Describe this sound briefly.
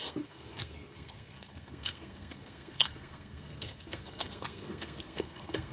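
Close-up eating sounds of rice and rohu fish curry eaten by hand: wet chewing and lip smacking with many irregular sharp clicks, plus fingers working rice on a plate.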